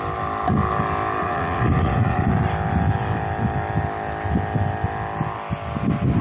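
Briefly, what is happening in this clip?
Steady hum of a backpack sprayer's small pump as it sprays a fine mist, with wind buffeting the microphone in uneven gusts.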